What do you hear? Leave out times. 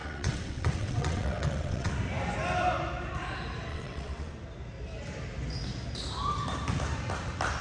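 Basketball being dribbled on a hardwood gym floor, with sharp bounces and short sneaker squeaks during play, and players and spectators calling out in a large echoing gym.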